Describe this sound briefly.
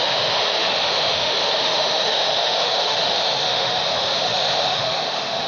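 Steady static hiss from a Uniden handheld CB radio's speaker with the squelch open, as it steps through empty channels.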